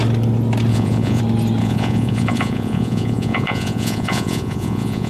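A silicone spatula scooping soft, sauced chips from a skillet onto enamelware plates, with a few short clinks and scrapes about two and a half, three and a half and four seconds in, over a steady low hum.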